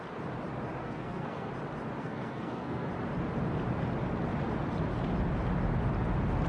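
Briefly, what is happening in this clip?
Diesel engines of the Ro-Ro passenger ferry Ritsurin No.2 running under load as it moves away from the berth.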